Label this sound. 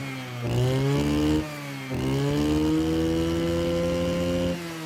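brush cutter engine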